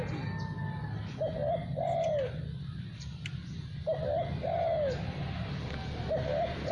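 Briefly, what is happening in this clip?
Spotted dove (tekukur) cooing.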